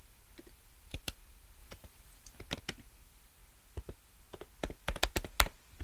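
Typing on a computer keyboard: scattered single keystrokes, then a quicker run of keys toward the end.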